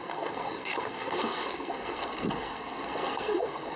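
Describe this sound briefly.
Small waves lapping against the hull of a drifting fishing boat, with a few light knocks and clicks from things handled aboard.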